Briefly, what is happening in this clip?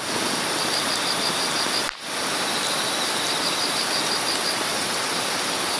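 Hardwood fire crackling in an open fire pit.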